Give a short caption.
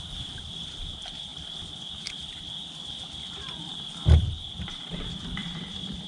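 Steady high-pitched chorus of insects chirring in the background.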